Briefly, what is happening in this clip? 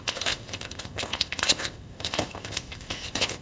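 Wax-paper wrapper of a 1982 Fleer baseball card pack crinkling and tearing as it is peeled open by hand.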